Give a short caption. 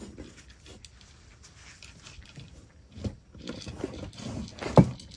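Cat eating breakfast: faint, irregular clicks and small knocks of chewing and food in the bowl.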